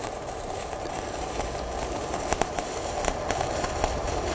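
TIG welding arc at 130 amps shielded with 75% argon / 25% CO2 mix gas instead of straight argon. It runs with a steady hiss and irregular crackling pops that come more often from about halfway in. The wrong shielding gas makes the arc spatter and lay a messy weld.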